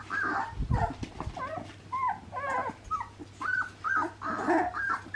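Four-week-old cocker spaniel puppies whining and whimpering, many short high cries overlapping from several pups at once. A dull low thump comes about a second in.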